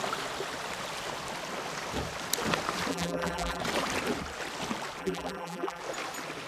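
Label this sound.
river water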